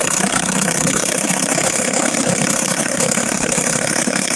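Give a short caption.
Small engine of a scooter tow rig running steadily under load while towing a paraglider aloft, its pitch shifting slightly a few times.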